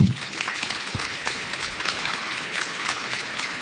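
Audience applauding, breaking out all at once into many hands clapping.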